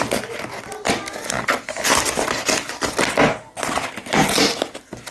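Small cardboard box sealed with adhesive tape being pried and torn open by hand: irregular crinkling, scraping and tearing, with a few sharper louder snaps.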